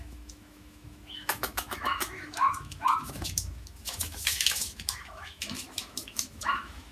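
A Maltese puppy's claws and paws tapping quickly on a hard floor as it runs about, in bursts of rapid clicks, with a few short high squeaks between them.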